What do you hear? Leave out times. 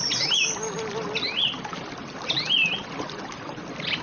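Songbirds singing: a steady stream of short whistled notes and chirps, some phrases repeated several times in a row.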